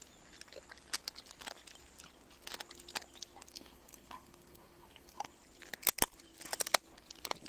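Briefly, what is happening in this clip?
Shiba Inu chewing a boiled chicken carcass, with irregular sharp crunches as the bones crack between its teeth.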